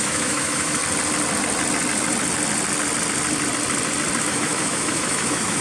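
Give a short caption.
Honda S2000 AP1's F20C 2.0-litre VTEC inline-four idling steadily, heard from the open engine bay.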